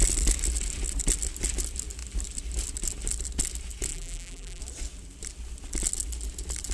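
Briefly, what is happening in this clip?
Keychain link rattling rapidly and without let-up as the hardtail mountain bike rides over a rough dirt track, over a steady low rumble.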